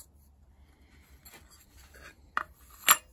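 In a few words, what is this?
drill press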